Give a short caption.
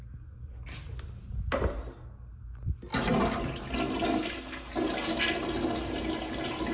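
Commercial flushometer toilet flushing.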